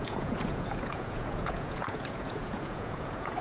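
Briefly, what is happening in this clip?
Small waves of a calm sea lapping at the shore: a steady wash with many brief little splashes at irregular intervals.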